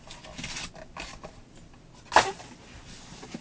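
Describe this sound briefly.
Hands handling and opening a box of football trading cards, with scattered rustles and a few taps as the packs are set down on the table.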